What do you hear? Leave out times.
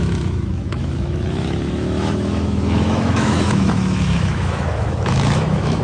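Motorcycle engine running hard during a wheelie, its pitch rising and falling several times as the throttle is worked, over road and wind noise.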